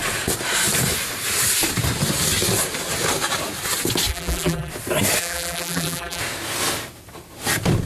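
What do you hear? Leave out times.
Rustling of blankets and bedding with scattered knocks and bumps as someone settles into bed in a van.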